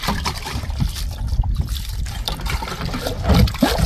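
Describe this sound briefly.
Water trickling and splashing irregularly.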